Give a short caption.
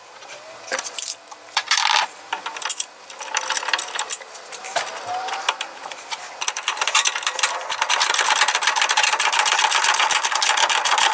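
Irregular metallic clicks and clinks of hand tools while the nut for the new rear shock absorber is fitted.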